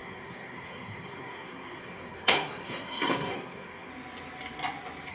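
Metal kitchenware clattering as fried bomb pakoras are lifted from the oil with a wire skimmer and set on a steel plate: one sharp clank about halfway through, then a few lighter knocks.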